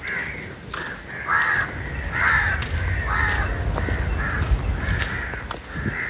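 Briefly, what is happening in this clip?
Crows cawing over and over in short, harsh calls.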